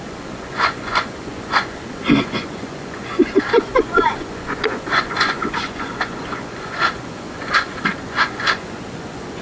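A scattering of short, sharp clicks and knocks, about a dozen, with a brief laugh-like burst of voice about three and a half seconds in.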